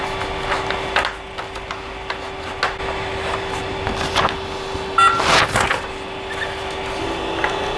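A Creality CR-10S Pro 3D printer hums steadily while a sheet of paper is handled against the print bed for manual levelling, giving scattered rustles and taps. The loudest rustle comes about five seconds in. A second steady motor tone joins about six and a half seconds in.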